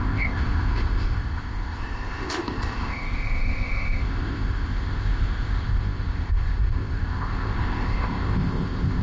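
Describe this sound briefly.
Škoda 39T low-floor tram running, heard from on board: a steady low rumble of the running gear on the rails.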